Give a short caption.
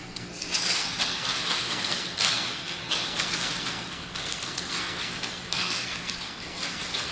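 Handheld scraper blade scraping stuck-on paper residue off a bare concrete floor in repeated, irregular rasping strokes.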